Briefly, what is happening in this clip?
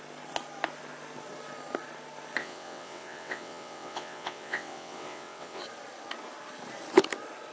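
Electric shiatsu massager's motor running its rotating massage nodes.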